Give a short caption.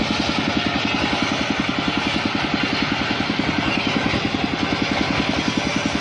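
Small engine of a portable circular sawmill running steadily while its large circular blade rips a long sengon board lengthwise, the cutting noise over the engine's hum.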